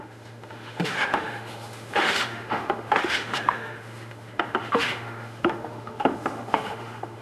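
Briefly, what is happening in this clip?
Wooden paddle sticks scraping and knocking against the sides and bottoms of plastic five-gallon pails as epoxy resin and hardener are stirred by hand.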